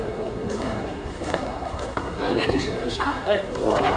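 Indistinct overlapping voices of people talking in an auditorium, with a few sharp clicks about one and a half and two seconds in.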